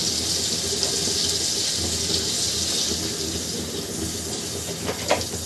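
Butter and a little cooking oil sizzling softly as they melt in an aluminium kadhai, a steady hiss, with a light knock about four and a half seconds in.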